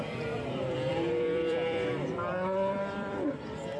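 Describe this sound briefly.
Many cattle mooing, with several long calls overlapping one another.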